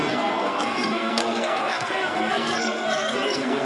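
Live court sound of a basketball game in an indoor arena: a ball dribbled on a hardwood court, with faint crowd and player voices echoing in the hall and one sharp knock about one and a half seconds in.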